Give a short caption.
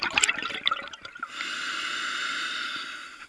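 Scuba diver breathing through a regulator underwater.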